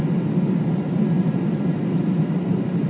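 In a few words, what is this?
airliner cabin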